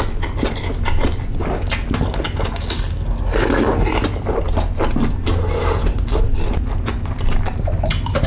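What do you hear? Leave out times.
Close-miked chewing of food: a steady run of wet clicks and crunching bites.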